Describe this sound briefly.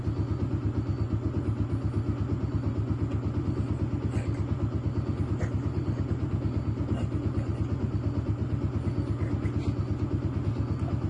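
A motorcycle engine idling steadily, with an even, rapid pulsing beat. A few faint clicks of metal parts being handled sound over it.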